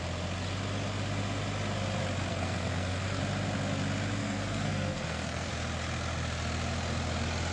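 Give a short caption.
Diesel farm tractor engine running steadily as it pulls a rotary tiller through a flooded, muddy paddy field.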